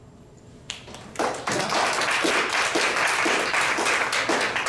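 Audience applauding. A first clap comes about a second in, and steady applause follows half a second later.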